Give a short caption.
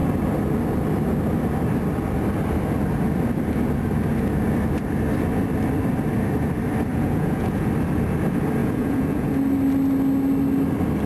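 Steady engine and airflow noise of an Airbus A320 in its climb after takeoff, heard from inside the passenger cabin, with a low hum that fades in and out a few times.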